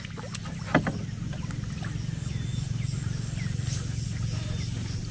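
A hooked lawang fish splashing at the water's surface beside a wooden boat, with a sharp knock about a second in. A steady low rumble runs underneath.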